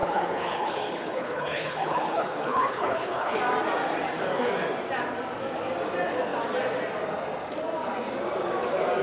L'Aquila, Cantoni Portici - 2017-06-08 10-Portici Quattro Cantoni
Ripresa in nottura
L'Aquila AQ, Italy, 8 June 2017, 23:50